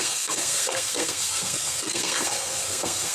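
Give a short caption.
A metal ladle stirring and scraping in a large aluminium pot with many quick clinks, while the food in it sizzles as it fries.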